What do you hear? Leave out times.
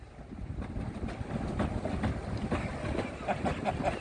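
Pedal boat under way: its paddle wheel churning the lake water while the pedal mechanism knocks, with wind on the microphone.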